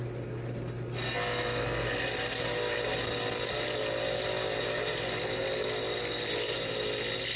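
Drill press running at top speed, with a rounded-off steel rod spinning in the chuck. About half a second in, the rod is pressed into a hole in a hardened steel knife blade, and a steady grinding with a ringing tone in it rises over the motor hum. The friction heats the spot to soften the hardened blade so it can be drilled.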